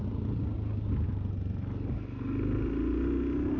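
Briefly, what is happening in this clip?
Suzuki DR-Z400SM's single-cylinder four-stroke engine running under way, its revs rising and falling with the throttle, with a few short knocks.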